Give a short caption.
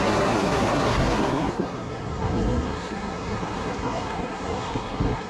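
Ocean surf breaking and washing up the beach, with wind buffeting the microphone.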